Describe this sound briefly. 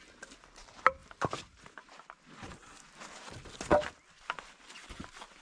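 Chopping firewood with a hatchet.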